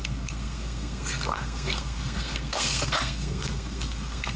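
A picture-book page being turned and pressed flat by hand: faint paper handling, with a brief rustle about halfway through and a few light ticks.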